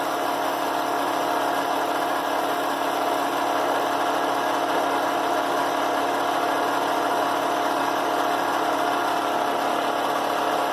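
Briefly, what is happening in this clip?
Cheap benchtop drill press running steadily, spinning a sharpening disc in its chuck for touching up a carbide end mill. A steady whine sits over the motor hum.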